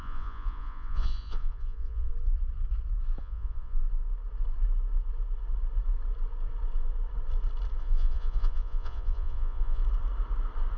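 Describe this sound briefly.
Electric scooter ride: wind rumbling on the microphone over road noise.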